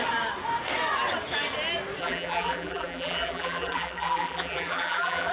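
Spectators chattering behind the backstop, with one sharp crack about a second in and one voice rising louder near the end.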